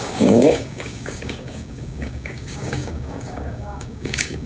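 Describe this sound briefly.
A cardboard Pokémon card box being worked open by hand.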